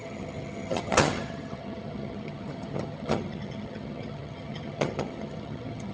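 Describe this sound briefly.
Steel hinge parts knocking and clinking against each other and on a steel welding bench as the tabs are set in place by hand.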